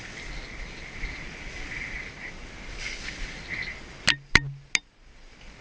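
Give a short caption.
Mountain bike riding down a wet woodland singletrack, heard from a helmet-mounted camera: a steady rolling hiss and rattle with a faint high buzz.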